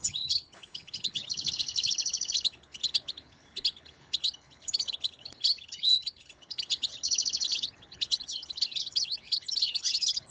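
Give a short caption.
European goldfinches twittering and singing, a continuous fast chatter of high, warbling notes with hardly a pause. These are the goldfinch's mating and readiness calls.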